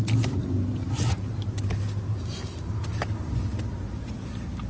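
Low steady hum inside a car's cabin, with a few faint clicks.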